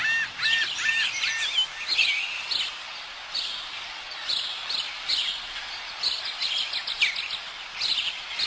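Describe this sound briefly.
Birdsong: many small birds chirping and calling together.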